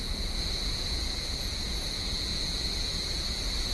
大流溪, 牡丹鄉台26線, Mudan Township - In the woods
In the woods, Cell phone interference signal, Sound of the waves, traffic sound, The sound of cicadas